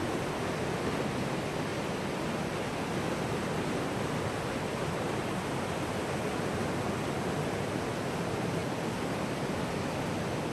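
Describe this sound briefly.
River rapids: fast water rushing and churning over boulders, a steady, loud, even rush with no let-up.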